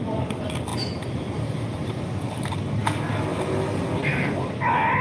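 A cat meowing: one long, drawn-out call starts about four and a half seconds in and is the loudest sound, over a steady low background rumble.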